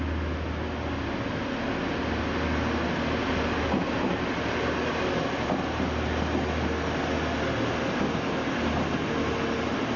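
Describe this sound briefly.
TransPennine Express class 185 diesel multiple unit passing through a station.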